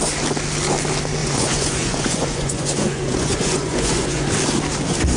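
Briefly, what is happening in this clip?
Outdoor wind buffeting the microphone.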